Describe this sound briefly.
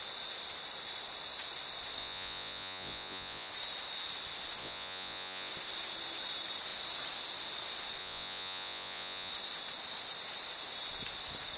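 Dense chorus of insects, a steady high-pitched shrilling that never lets up, with a few faint low thuds underneath.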